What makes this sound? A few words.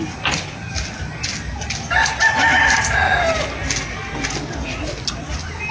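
pool balls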